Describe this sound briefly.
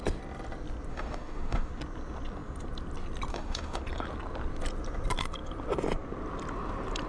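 Close-miked eating: spicy shellfish in chili oil being pulled apart by hand and chewed, with many small clicks and cracks of shell.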